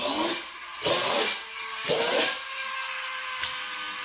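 Flywheel friction motor of a Tonka Clutch Popper toy car whirring as the car is pushed over the floor, its whine rising in pitch as the flywheel spins up. Two sharp clacks come about one and two seconds in, then the flywheel keeps up a steady whine that slowly drops in pitch.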